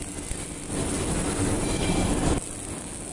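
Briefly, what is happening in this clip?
Wire-fed (MIG) arc welding: the robot's welding arc and a hand welder's arc hissing and crackling.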